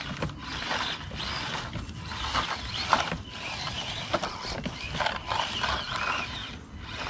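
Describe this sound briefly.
Axial SCX24 1/24-scale RC crawler's small electric motor and geared drivetrain whirring on and off as it crawls over rocks and dry leaves, with short clicks and scrapes from the tyres and chassis on stone and leaves.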